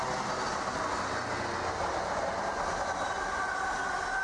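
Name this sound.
freight train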